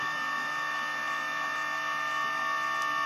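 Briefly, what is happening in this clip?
Steady electrical whine of a camcorder sealed in an underwater housing, heard through the water.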